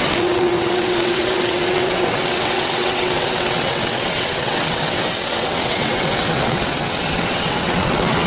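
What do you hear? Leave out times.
Boeing 757-200's twin Rolls-Royce RB211 turbofans running at taxi power as the jet taxis and turns onto the runway.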